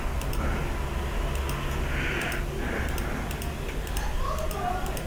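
Computer mouse button clicking repeatedly, about two sharp clicks a second and unevenly spaced, as points of a polygon lasso selection are placed one by one. A steady low hum runs underneath.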